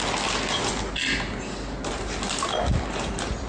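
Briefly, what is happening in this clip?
Miniature stainless-steel toy kitchen utensils clinking against each other and being set down on a concrete floor: scattered light metallic clinks.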